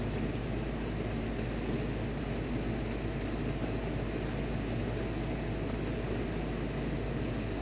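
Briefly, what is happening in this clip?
Steady low drone of ship's machinery running, a constant deep hum with no breaks.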